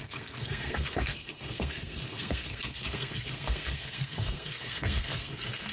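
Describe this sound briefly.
Water trickling steadily, with a few sharp knocks.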